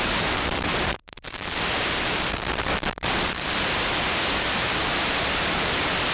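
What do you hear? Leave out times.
Loud steady static hiss from an analog FPV video receiver's audio channel.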